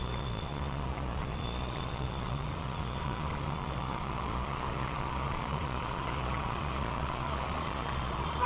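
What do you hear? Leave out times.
Street traffic in the city: a steady rumble of passing vehicles.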